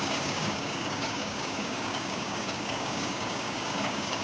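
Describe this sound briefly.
Tractor and a tractor-mounted, PTO-driven Yapel DG 140 reaper-binder running together while cutting tall reeds.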